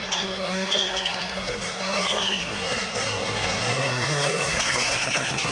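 Citroën C3 Rally2's turbocharged four-cylinder engine at speed, holding one steady note, then falling to a lower, uneven note about two and a half seconds in. Short high chirps come and go over it.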